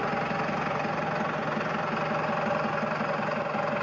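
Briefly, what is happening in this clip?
Valtra Valmet 6400 tractor's six-cylinder turbo diesel engine idling steadily.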